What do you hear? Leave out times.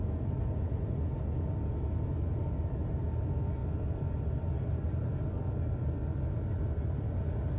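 Jet airliner heard from inside the passenger cabin: a loud, steady low rumble and drone of the engines and airframe, with a few faint steady whining tones above it.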